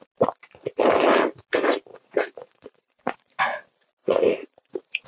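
Kalguksu noodles in broth slurped off a wooden spoon in a series of hissing slurps, the longest about a second in, with wet chewing clicks between them.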